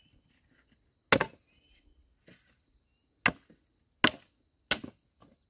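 A machete chopping dry firewood sticks: four sharp chops at uneven intervals, with a few lighter knocks between them.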